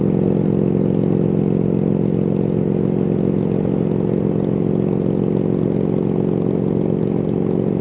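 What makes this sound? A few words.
motorcycle engine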